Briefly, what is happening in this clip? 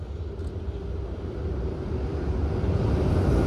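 JR Freight EH200 electric locomotive passing with its train.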